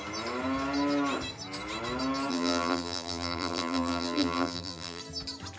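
A cow mooing three times: long, evenly spaced moos of about a second and a half each, every one dropping in pitch at its end.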